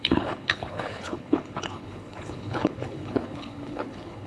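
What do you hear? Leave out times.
Close-miked chewing and biting as a person eats grilled intestine salad with sticky rice and fresh herbs: irregular wet mouth clicks and bites all the way through.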